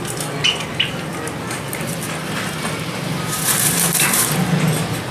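Caged black francolin moving on a sandy floor, without calling: two light taps about a second in, then a brief burst of rustling and scratching a little past halfway as the bird shifts about.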